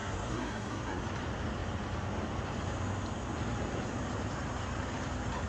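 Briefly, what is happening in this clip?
Semi truck's diesel engine running at low revs in a steady rumble as the tractor slowly reverses a dry van trailer.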